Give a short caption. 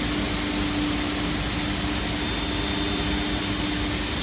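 Steady machine hum with a low steady tone.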